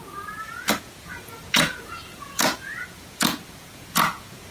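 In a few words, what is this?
slime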